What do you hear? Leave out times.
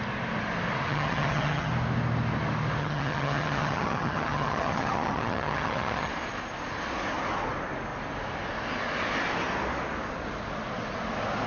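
Road traffic: cars driving past one after another.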